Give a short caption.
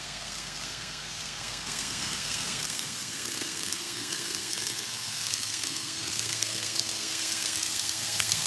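N-gauge model train, a KATO ED79 electric locomotive hauling ten passenger cars, rolling on TOMIX superelevated track: a steady hissing, crackling rattle of small wheels on the rails.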